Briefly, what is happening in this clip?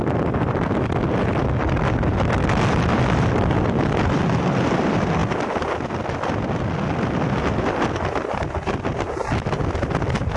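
Speedboat under way at speed: steady wind buffeting the microphone over the outboard engine and rushing water.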